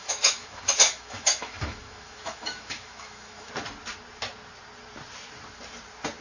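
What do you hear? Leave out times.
Irregular sharp knocks and clatters of hard objects being handled.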